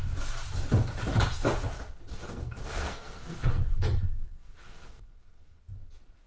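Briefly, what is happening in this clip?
Cardboard box and foam packing rustling and scraping in irregular spells while a heavy steel three-ton low-profile floor jack is worked out of its box, with dull thumps and knocks as the jack is shifted and set down.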